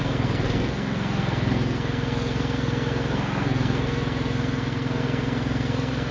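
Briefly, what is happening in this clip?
Cub Cadet garden tractor engine running steadily.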